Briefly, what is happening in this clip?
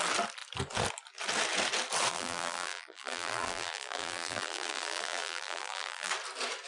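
Packaging crinkling and rustling in irregular bursts as a microphone stand is unwrapped, with a few sharp knocks.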